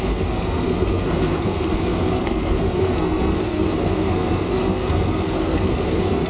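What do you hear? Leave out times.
Steady cabin noise inside a Boeing 747-400 taxiing after landing: a low rumble from the engines at taxi power and from the airframe rolling along the taxiway, with a few faint clicks.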